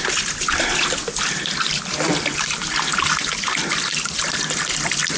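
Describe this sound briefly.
Water trickling, with many small irregular drips and splashes.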